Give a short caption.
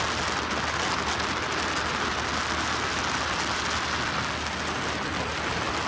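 Donzi 18 speedboat with a NASCAR V8 running at speed on plane: a steady rush of engine, water and wind noise.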